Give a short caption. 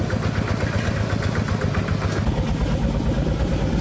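Two-wheel walking tractor's single-cylinder diesel engine chugging steadily under load as it pulls a loaded passenger trailer.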